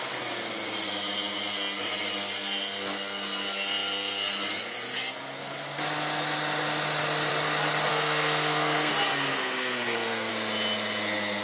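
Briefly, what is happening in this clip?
Electric power saws cutting old railway-sleeper timber. In the first part come short cuts separated by pauses.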